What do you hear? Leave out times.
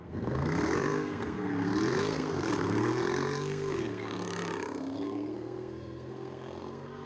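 Dodge Charger's engine revving hard while doing donuts, its tires spinning and smoking.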